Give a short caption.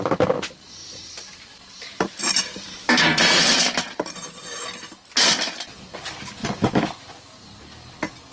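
Kitchen utensils and pots clinking and knocking in irregular sharp clicks.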